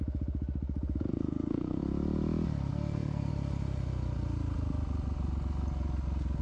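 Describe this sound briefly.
Yamaha WR250R's 250 cc single-cylinder engine running under way, the revs rising and falling with the throttle.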